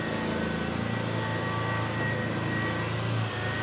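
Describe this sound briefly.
Small tracked utility vehicle driving past.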